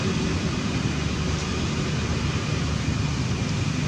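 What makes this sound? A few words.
background noise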